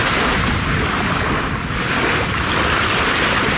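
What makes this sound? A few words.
waves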